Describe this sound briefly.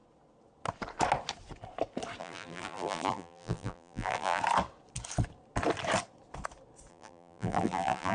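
Wrapping and foil card packs crinkling and tearing as a box of Donruss baseball cards is opened and its packs handled.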